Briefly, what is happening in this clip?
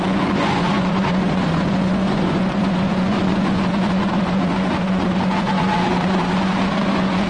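Engines of several saloon stock cars lapping the oval, blending into one loud, steady drone.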